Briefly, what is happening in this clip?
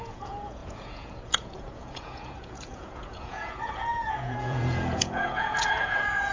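A rooster crowing.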